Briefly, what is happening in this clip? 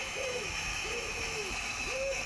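Wood pigeon cooing: repeated five-note phrases, a short coo, a longer held coo.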